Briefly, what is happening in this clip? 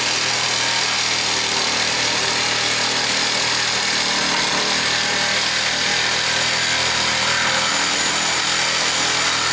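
A few light clicks.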